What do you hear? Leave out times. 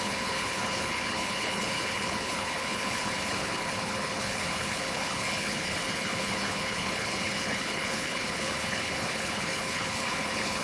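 Helicopter turbine engines and rotors running, heard from inside the cabin at the open door, with a steady high whine.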